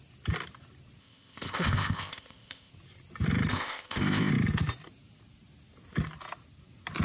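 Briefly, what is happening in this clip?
Small petrol engine being cranked over several times without catching.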